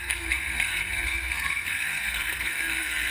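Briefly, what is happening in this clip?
Off-road racing buggy's engine running hard on a dirt course, heard onboard. Its pitch rises and falls again and again with throttle and gear changes, over a steady loud rush of noise.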